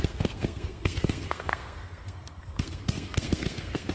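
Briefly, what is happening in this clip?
Ground-launched fireworks going off: a dense, irregular string of sharp pops and crackles as comets and small shells fire and burst low over the field.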